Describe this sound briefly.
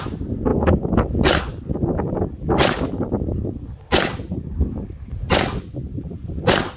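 Custom AR-15 rifle firing about eleven single shots.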